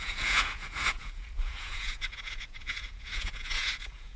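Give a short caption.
Ice axe and boots striking and scraping into steep, hard snow in irregular strokes during a climb, with wind rumbling on the microphone.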